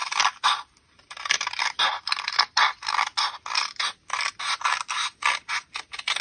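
Scissors snipping through paper in a quick run of short cuts, pausing briefly about a second in, with one sharper click near the end.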